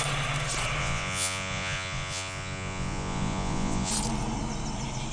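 A steady low drone with a deep rumble under it, and a few short high chirps scattered across it: a film soundtrack's forest ambience.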